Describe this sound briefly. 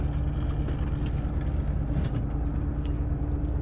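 Small fishing boat's engine running steadily with a constant hum while a longline is hauled in over the rail roller. A few sharp clicks stand out from the gear.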